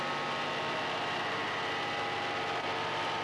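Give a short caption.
Vacuum excavator's engine and suction blower running steadily, a droning whine with several steady pitches.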